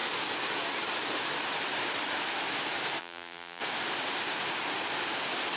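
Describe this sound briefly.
Waterfall: a steady, even rush of falling and splashing water.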